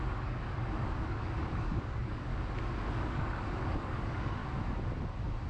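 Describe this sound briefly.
Steady street and traffic noise with a heavy low rumble of wind on the microphone, heard from a moving bicycle.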